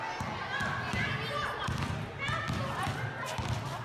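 A basketball dribbled on a concrete court: repeated sharp bounces, with sneakers and children's voices around it.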